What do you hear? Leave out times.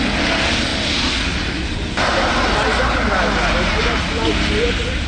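A car's engine revs as it slides sideways on a flooded skid pad, with a steady hiss of water spraying off the tyres.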